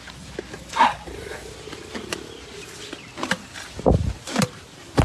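Asian elephant right up at the microphone, making a few short noises and knocks. The loudest are two deep thumps about four and five seconds in.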